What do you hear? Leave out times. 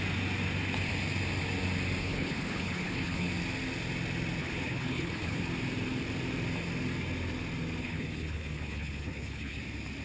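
Cockpit sound of a light aerobatic plane in flight: the propeller engine drones steadily under a constant rush of airflow.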